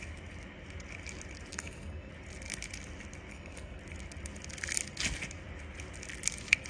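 Play-Doh Super Cloud crunchy slime squeezed and kneaded between the fingers, giving a run of small crackles and pops: its crunch. The crackling grows thicker and louder about four and a half seconds in and again near the end.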